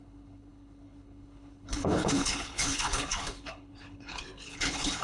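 Wire whisk stirring and clattering against the sides of a stainless steel saucepan of warm ice-cream base (milk, cream and sugar). It starts about one and a half seconds in, after a near-quiet stretch with a faint steady hum.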